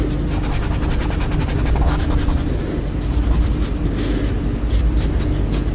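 Graphite pencil scratching on drawing paper in quick, short shading strokes, thickest about half a second in.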